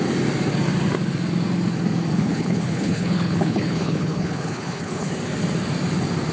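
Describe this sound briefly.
A long column of Harley-Davidson V-twin touring motorcycles riding past one after another.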